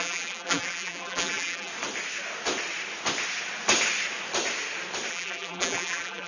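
Pneumatic nailer firing into plywood sheathing over a wooden panel frame. About a dozen sharp shots come at a steady pace of roughly one every two-thirds of a second, each with a short hiss of air, and one is louder a little past the middle.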